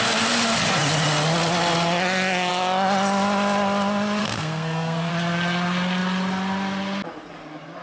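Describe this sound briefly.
Rally car engines at full throttle on a dirt stage, in two passes: each time the engine note climbs hard and drops back in quick gear changes, over tyre and gravel noise.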